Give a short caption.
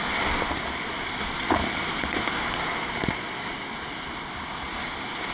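Whitewater rapids rushing steadily around a kayak, with a few sharp knocks.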